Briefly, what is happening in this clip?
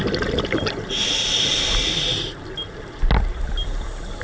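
Scuba breathing heard underwater through a camera housing: a short regulator hiss on each inhale and a burble of exhaled bubbles, in slow cycles.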